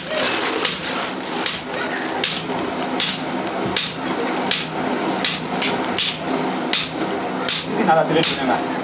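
Blacksmith's hammers striking red-hot iron on an anvil in a steady, even rhythm, about one blow every three-quarters of a second. Several blows leave a short, high metallic ring.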